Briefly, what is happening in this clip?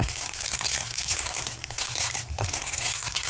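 Foil Topps Chrome trading-card pack wrappers being torn open and crinkled by hand, with a dense, irregular crackle throughout as the cards are pulled out and handled. A steady low hum sits underneath.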